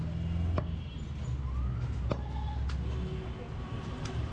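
Heavy butcher's knife chopping goat meat on a round wooden chopping block: about four sharp, unevenly spaced chops. Under them runs a steady low engine rumble from traffic.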